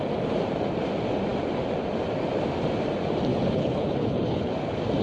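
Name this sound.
wind noise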